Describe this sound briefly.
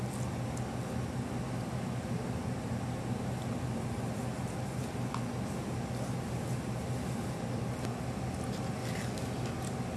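Steady low mechanical hum.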